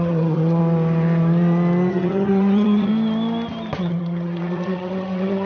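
Rally car engine revving hard as the car accelerates out of a hairpin, its note climbing for about four seconds. A brief high squeal and a sharp crack follow, then the pitch drops at a gear change and the engine carries on at a steady, lower note.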